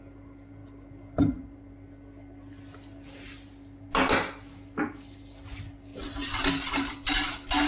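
Wire whisk beating in a stainless steel saucepan, rapid clinking and scraping that sets in a little past halfway, mixing invert sugar into warm milk and cream. Before it, a single sharp clatter about three and a half seconds in, over a faint steady hum.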